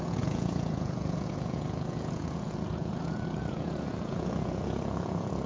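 Engines of small motorized outrigger racing boats droning steadily as they speed across the water.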